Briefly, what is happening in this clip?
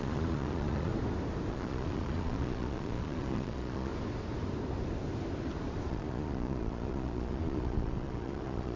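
Heavy Pacific surf breaking and washing over rocks, a steady rushing wash with wind on the microphone.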